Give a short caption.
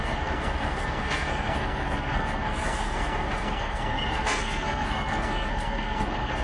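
1972 Brockway 361 truck's engine running steadily at low speed, a constant low rumble.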